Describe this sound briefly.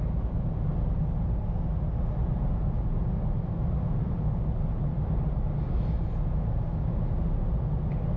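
Scania P410 truck driving along, heard from inside the cab: a steady low engine drone with road rumble, even in level throughout.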